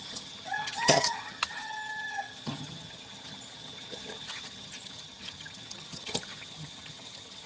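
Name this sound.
rooster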